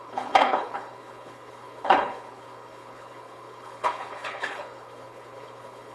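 Knocks and clatter of a wooden spinning form and a brass tone ring blank being fitted onto a metal-spinning lathe's spindle, in three bursts: about half a second in, at two seconds, and a double knock around four to five seconds in. A steady hum lies underneath.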